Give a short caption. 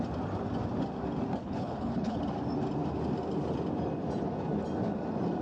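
Vintage electric trams running on steel rails: wheels rumbling and clicking over the rail joints, with a steady motor hum.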